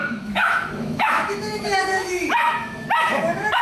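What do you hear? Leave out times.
Pitbull puppies barking and yipping at each other, a quick run of short, high calls that bend in pitch.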